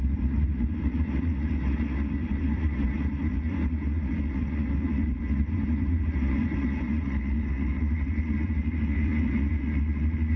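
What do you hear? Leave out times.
Steady wind rumble on a bicycle-mounted action camera's microphone, with tyre noise from rolling on an asphalt road.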